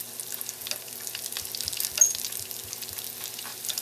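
Potato-filled rolled tortillas (taquitos) shallow-frying in hot oil in a skillet: a steady sizzle with fine scattered crackles and one sharper click about two seconds in.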